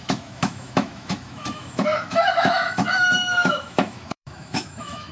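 Wooden pestle striking in a wooden mortar, about three strokes a second. In the middle a rooster crows, the loudest sound, for about two seconds.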